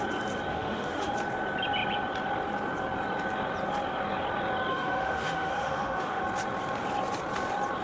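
Steady machinery drone from a ship and harbour at a distance, with a few faint whining tones held underneath it; another tone joins about four and a half seconds in.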